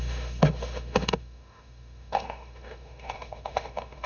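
Hands handling a small necklace box: a few sharp clicks and taps in the first second and a half, then faint crinkling and small clicks. A low background hum cuts off a little before halfway.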